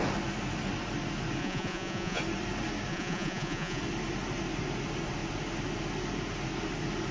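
Steady background hiss of room noise, with two short sharp clicks: one just after the start and another about two seconds later.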